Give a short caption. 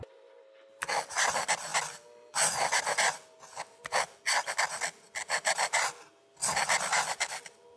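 Basil leaves rustling as they are picked off the plant by hand, in about seven short scratchy bursts.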